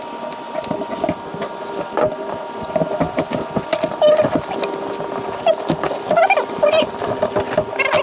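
Old carpet being peeled and scraped off the edge of a wooden boat panel: irregular tearing, scraping and short squeaks, over a steady hum.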